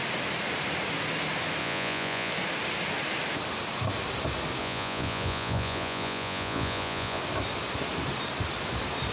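Steady outdoor hiss, then from about four seconds in a handful of light knocks and taps as split bamboo strips and poles are handled.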